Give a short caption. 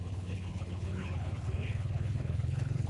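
Street traffic.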